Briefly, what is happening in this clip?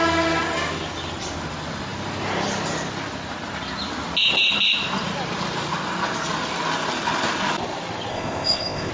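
Roadside traffic sound.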